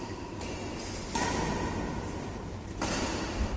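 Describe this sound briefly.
Badminton racket strokes on a shuttlecock during a rally.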